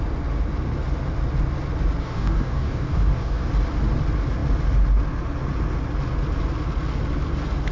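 Heavy rain in a downpour: a steady hiss with a low rumble underneath.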